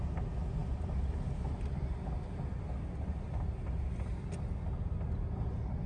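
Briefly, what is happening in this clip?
Car driving, heard from inside the cabin: a steady low rumble of road and engine noise.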